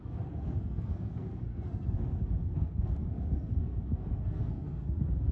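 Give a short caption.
Freight train's refrigerated boxcars rolling across a river trestle bridge: a continuous low rumble of wheels on rail with scattered clicks over the rail joints, swelling louder a couple of times.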